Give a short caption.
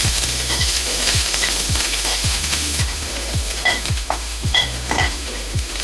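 Chopped garlic and ginger sizzling in hot oil with cumin seeds in a steel kadhai on a low flame, stirred with a steel slotted spoon that clicks and scrapes against the pan.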